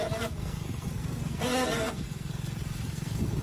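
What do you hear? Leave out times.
A motorcycle engine running steadily at low speed, pacing alongside the runners.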